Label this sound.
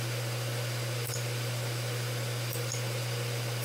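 mouse click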